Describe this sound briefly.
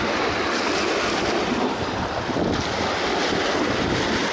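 Sea swell washing and breaking over a rock ledge, a steady rushing wash, with wind buffeting the microphone.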